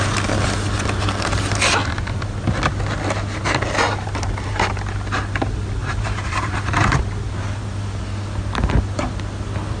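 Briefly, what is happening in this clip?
Hands handling a box's clear plastic tray insert.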